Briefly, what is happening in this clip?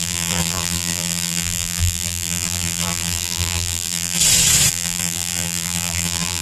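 Kitchen faucet running in a steady stream onto a microfiber cloth that is being rinsed and rubbed clean over a stainless steel sink.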